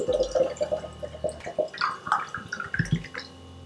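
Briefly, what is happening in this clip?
Coconut water glugging and gurgling out of a small hole cut in a green tender coconut into a glass as the coconut is turned upside down, with irregular splashy clicks and short rising glugs.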